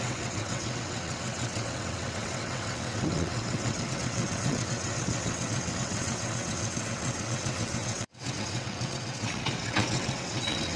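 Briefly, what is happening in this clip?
Crawler-mounted mobile belt conveyor running, its engine giving a steady drone with a knocking clatter.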